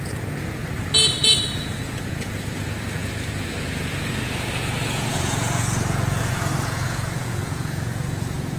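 Steady road traffic rumble with two quick toots of a vehicle horn about a second in; the traffic swells as a vehicle passes near the middle.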